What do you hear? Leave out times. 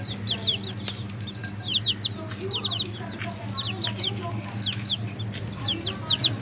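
Several young chicks peeping, short falling peeps coming in quick runs of several at a time, over a steady low hum.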